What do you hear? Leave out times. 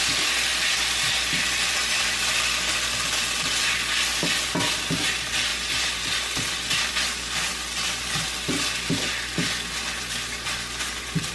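Kimchi pork fried rice sizzling in a nonstick pan while being stirred with a wooden spatula.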